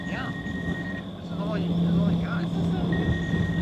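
A mobile phone ringing: two long, steady high beeps about two seconds apart, over a low steady hum that grows louder partway through.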